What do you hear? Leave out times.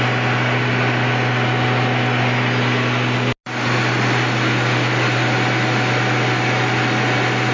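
Greaves Cotton 500 kVA 12-cylinder diesel generator set running at steady speed: a loud, unbroken engine drone over a deep steady hum.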